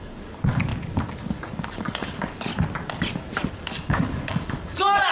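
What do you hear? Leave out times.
Table tennis ball struck back and forth in a rally: a run of sharp clicks off the bats and table.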